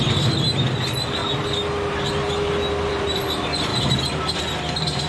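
Bobcat S185 skid steer driving on gravel on steel over-the-tire tracks: the diesel engine running under a steady rattle of the tracks, with a high squeal throughout and a mid-pitched whine in the middle.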